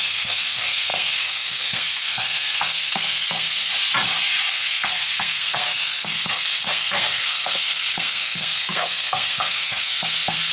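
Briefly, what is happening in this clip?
Minced meat and onion sizzling in a nonstick frying pan: a steady frying hiss, with frequent light, irregular clicks and scrapes of wooden tongs stirring against the pan.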